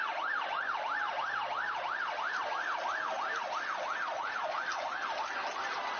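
Fire engine siren on the fast yelp setting, its pitch sweeping up and down about three times a second as the truck drives past, then weakening near the end.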